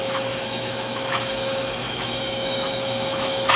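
Vacuum cleaner running steadily with a constant whine, with a few faint knocks, then cutting off suddenly near the end.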